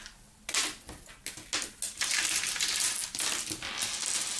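Backgammon checkers and dice clicking and clacking against each other and the table as they are swept together and stacked by hand, in an irregular run of small clicks with a sharper clack about a second in.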